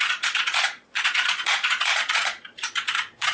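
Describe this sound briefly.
Drevo Calibur 71-key mechanical keyboard being typed on.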